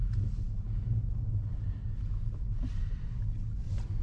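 Opel Insignia cabin noise while driving slowly over a snowy road: a steady low rumble of engine and tyres.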